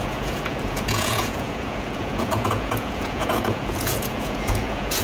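Kitchen scissors snipping through paper: irregular crisp clicks and paper rustles, with a low steady hum underneath.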